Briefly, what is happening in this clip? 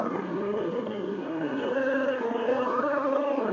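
A group of singers vocalizing together in wavy pitch glides (vocal sirens), several voices sliding up and down at once.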